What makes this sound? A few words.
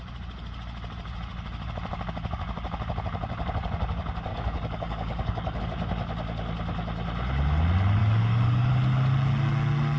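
gyrocopter engine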